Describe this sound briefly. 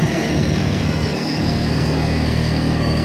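ATV engine running steadily under way on a rough dirt track.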